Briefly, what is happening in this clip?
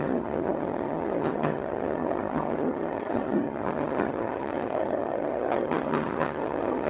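A train running on rails, heard from the driver's cab: a steady rumble of wheels and running gear, with scattered sharp clicks as the wheels cross rail joints and switches.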